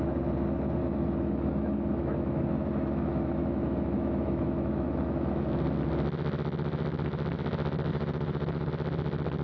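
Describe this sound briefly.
Light aircraft's piston engine and propeller in steady cruise: a constant drone of several steady tones over a rushing of air.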